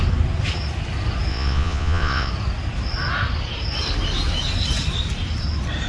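Outdoor garden ambience: a short, high chirp repeats steadily a little more than once a second, with a few fainter calls in between over a low rumble.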